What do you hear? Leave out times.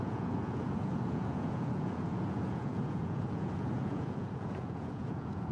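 Steady wind and road noise from riding a 2019 Honda Super Cub C125 through gusty wind and rain, mixed with the hum of its 125 cc single-cylinder engine.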